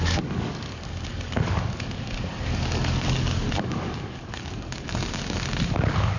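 Aerial firework shells bursting overhead, with a sharp bang about four times over a low rumble. Near the end comes a dense, rapid crackling.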